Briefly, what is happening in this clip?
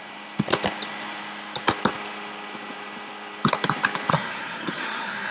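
Typing on a computer keyboard in short, irregular bursts of keystrokes, over a steady background hum.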